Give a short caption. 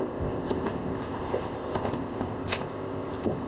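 Water lapping against the hull of a drifting jetski.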